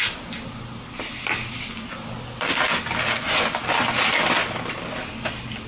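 Short scrapes and clicks of a styrofoam cup and a plastic spoon being handled close to the microphone: the lid coming off and the spoon going into the cup, in a few separate bursts.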